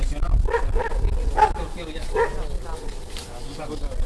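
A dog barking, several short barks, over a steady low rumble.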